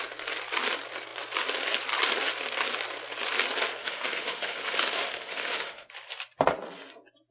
This is a sound I created that is meant to replicate the sound of a bingo spinner spinning bingo balls. At the end, a ball drops and rolls an inch or so. This sound was made using 3D printed balls and two colanders.
Balls, Bingo, Rolling